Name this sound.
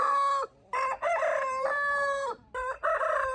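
rooster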